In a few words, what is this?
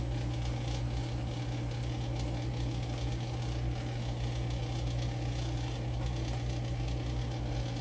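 electric motor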